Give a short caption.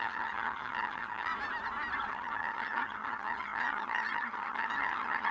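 Large flock of Ross's geese, mixed with other geese, calling continuously: a dense chorus of many overlapping short calls with no break.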